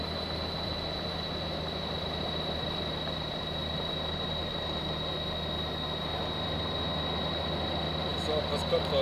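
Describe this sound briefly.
Honda Gold Wing touring motorcycle riding along, heard from an onboard camera.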